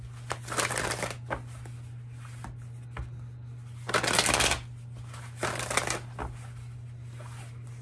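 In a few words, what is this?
playing cards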